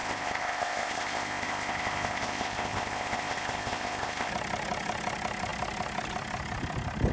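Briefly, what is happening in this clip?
BMW X5 E53's 3.0-litre straight-six diesel engine idling steadily with an even, rapid pulsing.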